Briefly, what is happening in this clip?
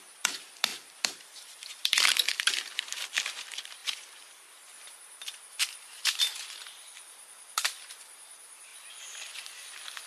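Footsteps crunching through dry forest leaf litter, with twigs snapping in irregular clusters of sharp cracks.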